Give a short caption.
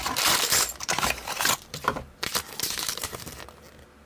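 Cardboard toy box and its packaging torn open and crinkled by hand, in two long stretches of crackling rustle.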